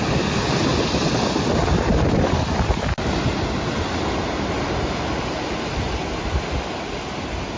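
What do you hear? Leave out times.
Sea surf breaking and washing over coastal rocks.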